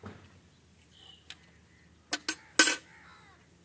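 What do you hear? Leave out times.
A few sharp metal clanks, about six in all, as steel milk pails and a small metal pot are handled and set down.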